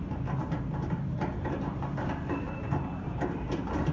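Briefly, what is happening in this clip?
A loaded flatbed store cart rolling over a concrete floor, its wheels and frame rattling with many quick clicks and knocks over a steady low hum.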